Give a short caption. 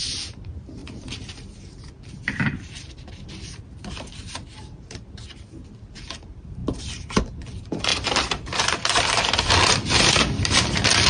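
Hands packing sticker orders into kraft-paper envelopes: paper sliding, rubbing and rustling, with sharp taps and tearing sounds.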